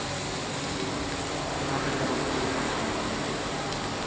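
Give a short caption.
Pork and fat sizzling on a hot tabletop grill-hotpot (ຊີ້ນດາດ / หมูกระทะ): a steady hiss with a low hum beneath it.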